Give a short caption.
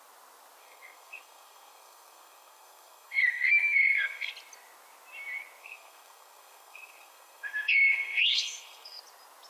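Common blackbird singing.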